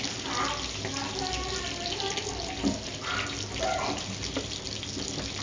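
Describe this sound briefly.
Fish slices shallow-frying in hot oil on a flat iron tawa, a steady sizzle full of fine crackles.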